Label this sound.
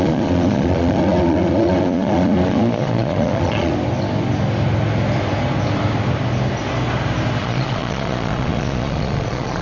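knocking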